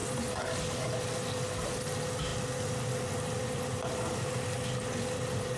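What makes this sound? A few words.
frying food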